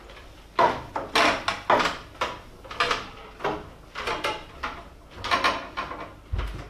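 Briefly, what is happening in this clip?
Footsteps climbing a spiral staircase with open wooden treads.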